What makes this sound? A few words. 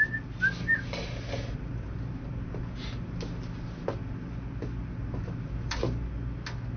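whistling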